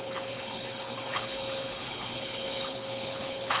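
Vacuum cleaner running steadily with a constant whine, with a few faint knocks, then cutting off suddenly near the end.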